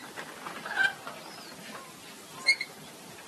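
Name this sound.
lorikeet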